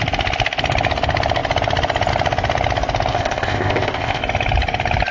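Spinning reel whirring with a fast, even clicking while a hooked fish is played on a bent rod.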